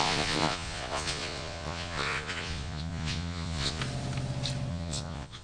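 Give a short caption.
Cordless impact wrench working on a truck's front-wheel lug nuts, with metallic clinks and clanks.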